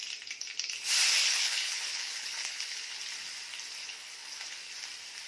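Mustard seeds crackling in hot oil with green chillies and curry leaves in an iron kadhai. About a second in, chopped onion goes into the oil and it breaks into a loud sizzle that slowly dies down.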